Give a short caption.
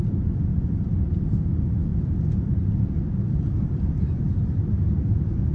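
Steady low rumble inside the passenger cabin of a Boeing 787-9 during the climb after takeoff: its GE GEnx-1B engines and the airflow over the fuselage.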